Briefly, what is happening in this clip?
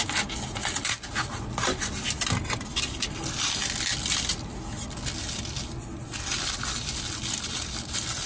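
Thin plastic film being torn open and peeled off a foam natto tray, crinkling and crackling.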